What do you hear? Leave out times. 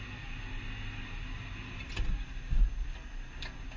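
Massey Ferguson 6480 tractor's six-cylinder diesel engine running steadily on the road, heard from inside the cab, its pitch drifting slowly up and down.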